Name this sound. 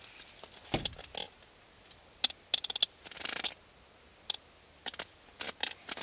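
electric motor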